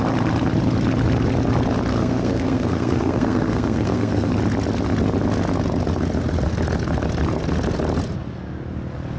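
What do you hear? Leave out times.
Messerschmitt Bf 109's piston engine running loud and steady.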